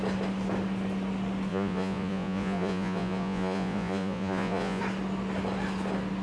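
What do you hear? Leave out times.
Shoes stepping and shuffling on the padded canvas of a boxing ring during footwork drills: irregular light thuds and scuffs.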